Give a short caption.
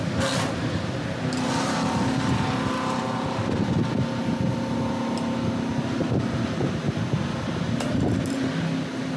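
Scattered small clicks, knocks and rattles of metal parts being handled as a carburetor is fitted to a Yamaha TTR-125 dirt bike engine, over a steady hum.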